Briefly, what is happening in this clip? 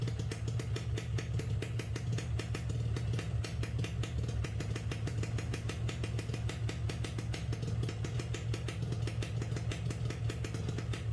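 Yamaha RX-King's air-cooled single-cylinder two-stroke engine running steadily on a cold start, with the choke pulled.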